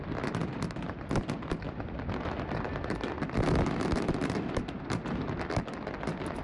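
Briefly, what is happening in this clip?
Aerial firework shells bursting in a dense, continuous barrage.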